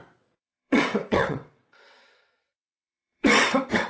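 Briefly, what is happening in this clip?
A person coughing in short fits of two to four coughs each. There are about nine fits.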